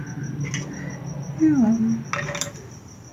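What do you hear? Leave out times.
Light metallic clicks and clinks of parts being handled on a VW Golf five-speed transmission during reassembly.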